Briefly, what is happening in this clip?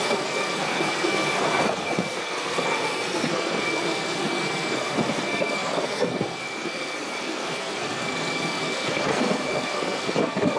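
MD 902 Explorer air ambulance helicopter lifting off and climbing away: steady loud rotor and engine noise with a constant high turbine whine.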